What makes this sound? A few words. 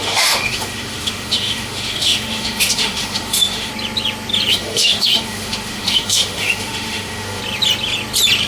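rooster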